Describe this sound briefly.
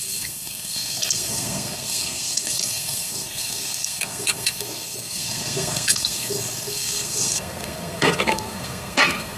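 Handling sounds of tea being made by hand: sharp clinks and knocks of a glass teapot, its lid and a knife on a wooden board.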